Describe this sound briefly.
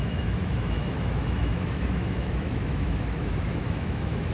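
Dense road traffic, a stream of motor scooters and motorcycles, running steadily with a constant engine and tyre rumble.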